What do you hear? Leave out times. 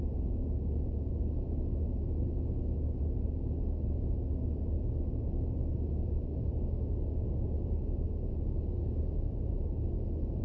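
Steady low rumble of road and engine noise inside a car cruising at motorway speed.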